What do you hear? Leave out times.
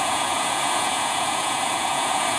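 Portable gas torch flame burning with a steady, loud hiss while it heats a copper pipe joint to melt a copper-phosphorus brazing rod.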